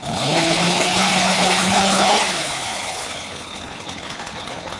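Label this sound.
chainsaw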